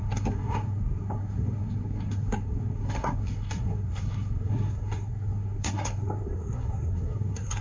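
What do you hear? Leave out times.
Chuck key working the jaws of a small lathe's three-jaw chuck as a rebar workpiece is clamped and shifted: scattered metallic clicks and knocks over a steady low hum.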